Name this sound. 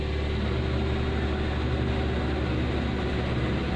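car engine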